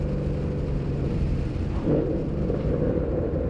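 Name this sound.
car exhaust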